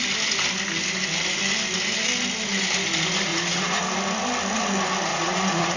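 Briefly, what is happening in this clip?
Battery-powered TrackMaster toy train motors whirring steadily, with their wheels rattling on plastic track.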